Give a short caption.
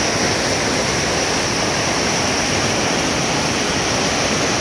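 Whitewater in a rocky river cascade, a steady rush of pouring water.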